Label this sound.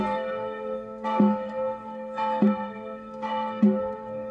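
church bell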